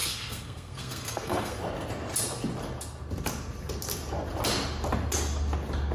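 Handling noise of a frunk emergency-release cable being fed by hand through an opening in a car's plastic front bumper: scattered light clicks and scrapes at irregular intervals, over a low steady hum.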